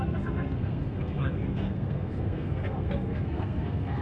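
Steady low drone of an airliner cabin in flight, with several people talking and laughing over it.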